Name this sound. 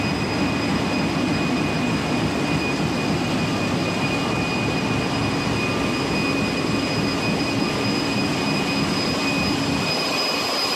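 ship engine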